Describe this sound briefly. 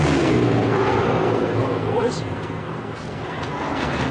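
Piston-engine propeller aircraft flying low overhead with a steady engine drone.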